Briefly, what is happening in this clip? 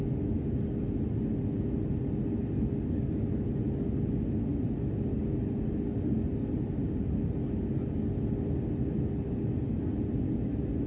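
Airliner cabin noise heard from a window seat in flight: a loud, steady rumble of engines and airflow with a constant hum running through it.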